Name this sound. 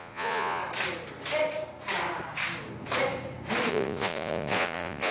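clapping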